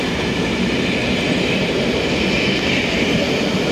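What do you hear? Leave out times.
Rake of passenger coaches rolling past, wheels clicking over rail joints and pointwork in a steady run.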